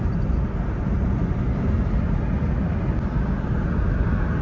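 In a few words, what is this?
car interior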